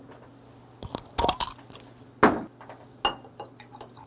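Glass bottle and glass clinking and knocking as a green soju bottle and a drinking glass are handled: a few sharp clinks, the loudest about two and a half seconds in. Near the end soju begins to pour from the bottle into the glass.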